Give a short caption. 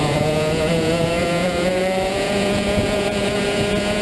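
Rotax 125 Max two-stroke kart engine heard close up from on the kart at racing speed, its pitch climbing under acceleration and dropping sharply into each corner, several times over.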